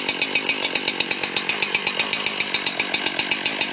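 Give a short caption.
Husqvarna chainsaw idling with an even pulsing beat.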